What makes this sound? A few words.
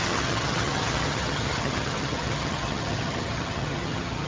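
running water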